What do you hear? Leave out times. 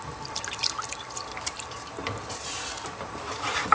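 Wooden spoon stirring a thick flour, oil and almond-milk white sauce quickly in a stainless steel saucepan: wet stirring sounds with scattered light knocks of the spoon against the pan. The fast stirring keeps the thickening sauce from going lumpy.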